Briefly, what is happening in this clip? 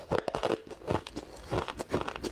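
Ice being bitten and chewed.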